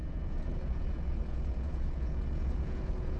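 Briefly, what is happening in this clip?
Rear-mounted six-cylinder diesel engine of a Volvo B7RLE city bus heard from inside the cabin while the bus drives, a steady low drone.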